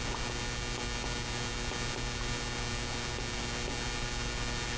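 Steady electrical mains hum, with a faint light tick every half second or so.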